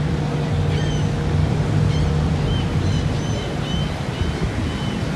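A steady low hum from the turning cruise ship, with short high bird calls on top, a run of them coming about one and a half to three and a half seconds in.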